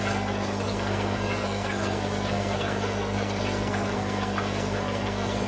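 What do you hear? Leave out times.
Aquarium water pump running with a steady low hum, and water trickling and splashing, with a few faint clicks.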